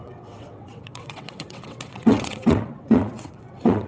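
Light crinkling of a plastic wafer wrapper as a wafer is pulled out. Then, a little past halfway, four louder short mouth sounds close to the mic as he bites into and chews a crisp coconut creme wafer.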